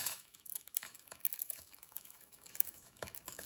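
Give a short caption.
Budgerigars cracking and husking seeds in a plastic tub: a steady run of small, quick crackling clicks.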